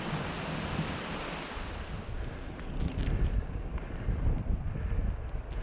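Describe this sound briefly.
Wind rushing over the rider's camera microphone while riding an e-mountain bike down a lane.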